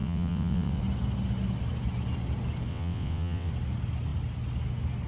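A motor running steadily, a low hum, with a slightly higher tone in it that drops out about one and a half seconds in.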